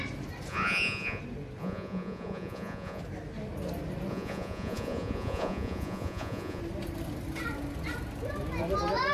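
Outdoor street voices: overlapping talk with children shouting and calling. There is a loud, high call about half a second in and a burst of shouting near the end.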